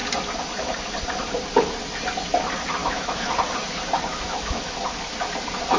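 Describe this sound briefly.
Chin chin dough pieces deep-frying in hot oil in a round stainless-steel fryer: a steady bubbling sizzle full of small crackles.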